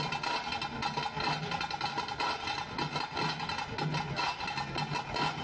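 Fast, unbroken drumming of the tase drums that accompany the Pili Nalike tiger dance, struck with sticks in a loud, dense beat.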